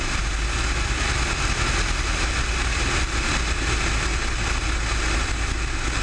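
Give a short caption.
Cessna 172's engine and propeller running at low landing power under heavy wind and propwash noise on an outside-mounted microphone, steady and loud.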